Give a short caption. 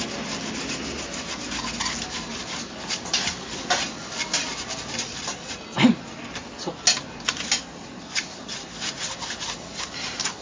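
Brush bristles scrubbing over a laptop motherboard, cleaning off corrosion.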